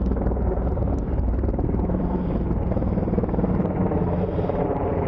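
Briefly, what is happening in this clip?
Military helicopter flying overhead.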